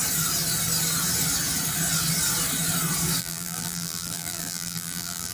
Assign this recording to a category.
Sound effects > Other mechanisms, engines, machines